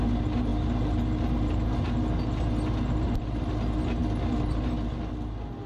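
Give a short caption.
MTZ-80 (Belarus) tractor's four-cylinder diesel engine running under heavy load, heard inside the cab as it pulls two loaded grain trailers.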